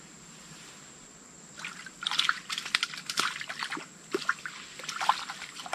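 Water splashing and trickling close by in short irregular bursts, starting about one and a half seconds in after a faint quiet stretch.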